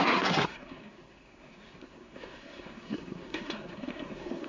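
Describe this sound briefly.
A group of horses galloping, a dense rapid clatter of hoofbeats.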